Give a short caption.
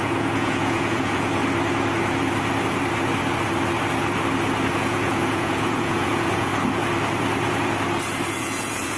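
Diesel engine driving a homemade band sawmill, running steadily with the band saw turning free and not cutting.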